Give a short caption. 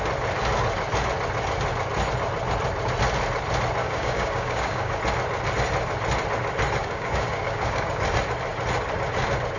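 Combine harvester's diesel engine running steadily.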